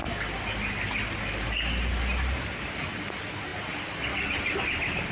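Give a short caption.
Small birds chirping in short repeated bursts, over a low rumble.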